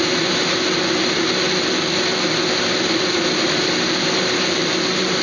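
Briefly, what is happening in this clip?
Mix Blend personal cup blender running loudly and steadily, blending sliced bananas with milk into a shake.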